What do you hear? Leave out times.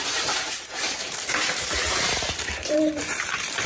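Clear plastic packaging crinkling and small packaged items shifting and knocking in a cardboard box, with a few light clicks.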